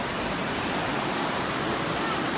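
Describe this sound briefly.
A shallow, rocky river rushing steadily over stones, an even watery hiss.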